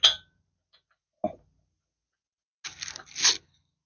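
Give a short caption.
Short, irregular metallic clicks and knocks of a powder-coated steel mounting bracket and its screw being handled and fitted against a solar module's frame.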